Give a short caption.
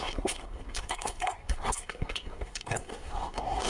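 Close-miked wet eating sounds: lip-smacking and chewing as meat is sucked off a braised fish head, with many short smacks and several longer slurps.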